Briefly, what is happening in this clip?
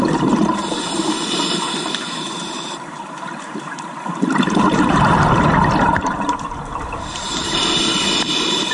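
Scuba diver's regulator breathing underwater.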